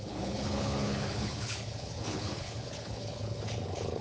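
Motor vehicle engine running amid steady road-traffic hum, its drone strongest in the first half.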